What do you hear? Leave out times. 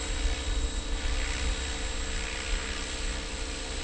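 Radio-controlled model helicopter in flight, its motor and rotor running steadily with a constant whine, under a low rumble of wind on the microphone.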